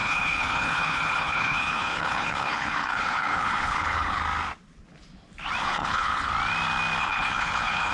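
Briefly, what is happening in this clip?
Small electric power tool motor whining steadily, sagging a little in pitch as it works through brush.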